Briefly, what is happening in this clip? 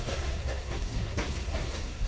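Loaded covered hopper cars of a freight grain train rolling past, their wheels clicking over the rail joints over a steady rumble.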